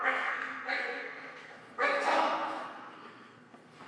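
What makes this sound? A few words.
dog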